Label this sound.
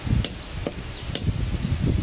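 hatchet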